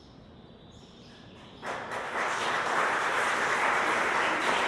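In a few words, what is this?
applause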